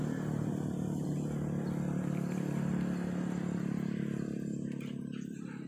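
A small engine running steadily at a low, even hum, easing off slightly about four seconds in.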